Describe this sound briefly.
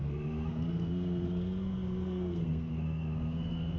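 Side-by-side UTV engine running under throttle.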